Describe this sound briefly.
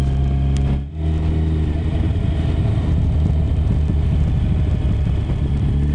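2018 Yamaha FJR1300's inline-four engine running at a steady cruise, mixed with road noise.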